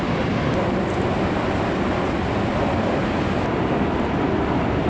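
Steady, dense rush of water pouring over Niagara Falls and crashing into the gorge below.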